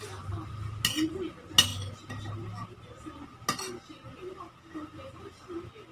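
Metal spoon and fork scraping and clinking against a ceramic plate while scooping up rice, with a few sharp clinks, the loudest about one and a half seconds in.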